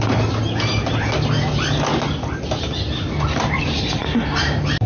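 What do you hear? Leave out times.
A caged bird fluttering its wings as a cat paws at the wire mesh, with several sharp clicks and rattles of the cage.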